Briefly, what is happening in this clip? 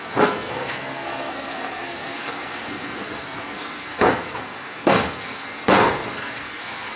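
Wrestlers' bodies hitting a wrestling ring's mat.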